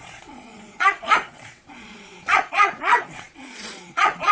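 Pug barking in quick bursts of two or three sharp barks, about eight barks in all.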